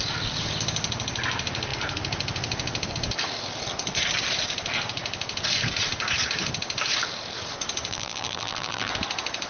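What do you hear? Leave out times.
Water hissing steadily from a garden hose spraying onto a lawn, broken by frequent short splashes as a dog bites and plays in the stream, with a low hum under it for much of the time.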